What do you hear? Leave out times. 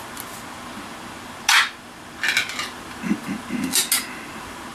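Pull-tab lid of a food can being popped open and peeled off.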